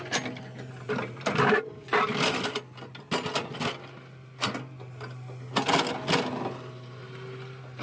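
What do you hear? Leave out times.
L&T-Komatsu PC200 hydraulic excavator's diesel engine running with a steady low hum while its toothed bucket digs and scrapes through stony soil, with irregular crunching and clattering of dirt and rocks.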